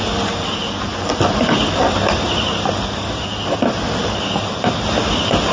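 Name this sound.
cardboard box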